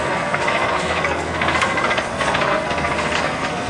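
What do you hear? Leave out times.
Steel inverted roller coaster (Cedar Point's Raptor) train running along its track, a steady rumble with a low hum and some clatter.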